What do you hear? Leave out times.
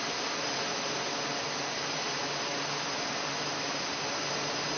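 Twin turboprop engines of an E-2 Hawkeye running steadily on the catapult, a drone of even propeller tones.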